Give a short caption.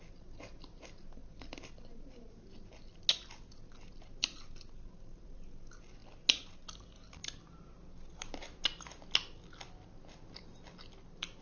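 A person biting into and chewing crisp jujube fruits: irregular sharp crunches scattered among chewing sounds.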